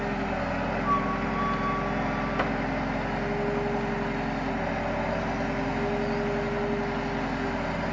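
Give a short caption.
Valtra N154e tractor's diesel engine running steadily, driving the hydraulic crane and harvester head.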